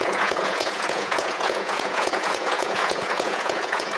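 Audience applauding, with a few close-by claps standing out sharply over the rest.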